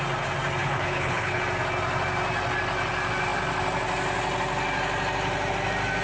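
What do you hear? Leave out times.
Belarus tractor's diesel engine running steadily as it pulls a disc harrow across tilled ground.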